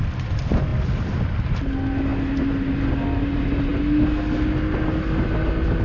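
Mercury 75 outboard motor driving a small boat under way, with wind buffeting the microphone. About two seconds in, a steady whine comes in and creeps slowly up in pitch.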